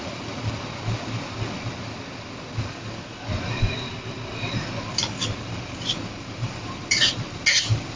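Metal spatula scraping and knocking against a wok while stir-frying fried rice, the strokes coming several times in the second half, over a steady low rumble.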